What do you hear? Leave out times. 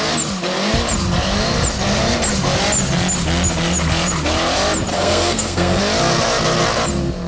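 Drift car sliding: the engine revs up and down, held high, while the tyres squeal and skid across the asphalt.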